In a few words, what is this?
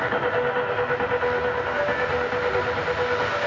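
motorcycle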